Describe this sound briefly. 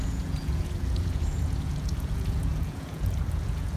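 Outdoor ambience of splashing, pouring water over a steady low rumble.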